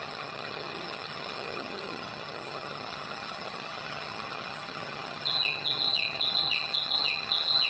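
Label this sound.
bird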